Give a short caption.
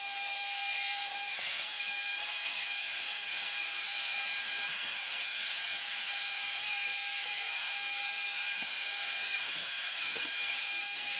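Handheld leaf blower running at steady full speed. It gives a high whine over a rush of air as it clears leaf and twig debris off a roof, and the whine dips briefly a few times.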